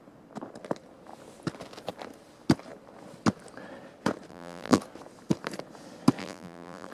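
Footsteps crunching on frozen snow and ice, a sharp crunch with each step at about four steps every three seconds, starting about half a second in.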